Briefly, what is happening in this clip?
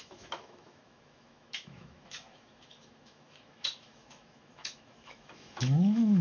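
Scattered sharp, light clicks, about eight of them at irregular spacing.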